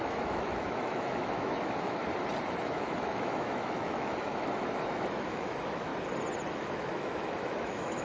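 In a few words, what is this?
ambient noise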